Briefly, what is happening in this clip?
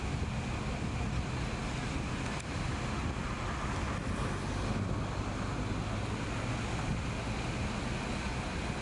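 Fire engines running steadily at the scene, their diesel engines driving the water pumps that feed the hoses, under a continuous rushing noise.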